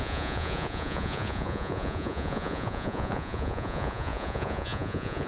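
Heavy, steady wind buffeting on the camera microphone of a moving motorcycle, with vehicle noise underneath.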